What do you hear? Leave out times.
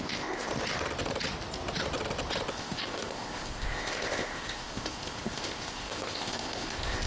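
Horse's hooves striking a sand riding-arena surface as it is ridden around the school, mostly at a trot, making a run of irregular clicks and thuds. A few low rumbles come through along the way.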